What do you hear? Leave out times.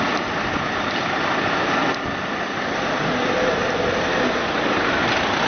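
Fire engine's two-tone siren alternating between two pitches.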